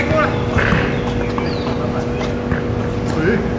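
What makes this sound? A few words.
basketball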